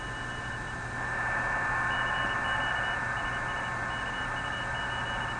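PSK31 digital-mode signals on the 20 m ham band heard through a receiver's speaker: a steady tone over even band hiss, with a second, broken on-off tone higher up starting about one and a half seconds in.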